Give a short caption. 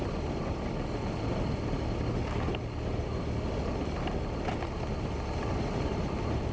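Steady low rumble and road noise of a vehicle travelling along a rough rural track, with small knocks from the bumpy surface.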